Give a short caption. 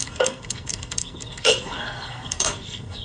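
Socket ratchet clicking in quick strokes as an 8 mm pinch bolt is backed out of a motorcycle's gear shift lever.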